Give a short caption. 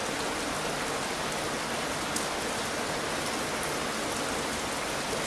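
Steady rain falling, an even hiss of many drops with faint scattered individual drop ticks and no change in intensity.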